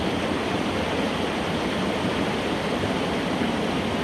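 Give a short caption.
Water rushing steadily through a large metal culvert pipe, gushing around a person's legs as beaver dam debris is cleared and the flooded water drains, heard from inside the pipe.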